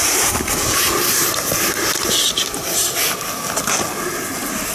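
Soft rustling and scraping with scattered small clicks over a steady hiss.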